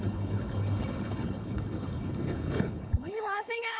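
Close-up scrubbing of a stiff plastic-bristled hand brush against a car's lower door panel: a steady rough scraping noise that stops a little over three seconds in. A person's voice follows near the end.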